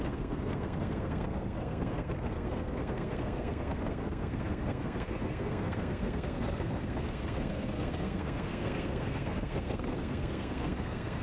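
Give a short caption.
Lucerne–Engelberg Express train running at steady speed, heard from inside the carriage as an even low rumble of wheels and track.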